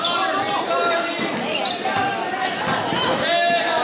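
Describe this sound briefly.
A basketball being dribbled and bounced on a hardwood gym floor during a game, with players' and spectators' voices echoing in the large gym.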